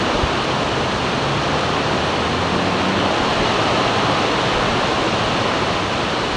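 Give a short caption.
Ocean surf breaking and washing up a sandy beach: a steady rushing that rises and falls slowly in loudness, with some wind on the microphone.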